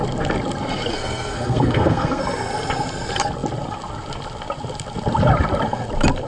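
Underwater bubbling and gurgling around a diver, with a few sharp clicks.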